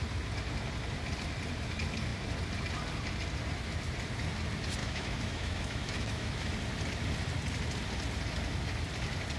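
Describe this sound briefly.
Heavy rain falling steadily, with a few sharper drop taps now and then.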